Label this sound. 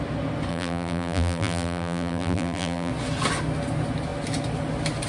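appliance hum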